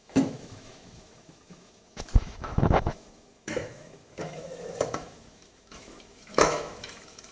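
Metal cooking pot and lid knocking and clattering several times while water pours off cooked rice into a metal bowl as the rice is drained.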